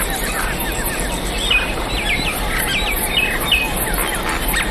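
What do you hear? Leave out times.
Wild ambience of insects trilling and buzzing with small birds chirping: many short chirps and rapid ticking trills over a steady background hiss.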